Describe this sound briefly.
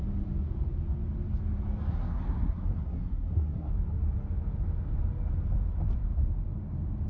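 Car driving with the front windows open, heard from inside the cabin: a steady, heavy rumble of wind and road noise.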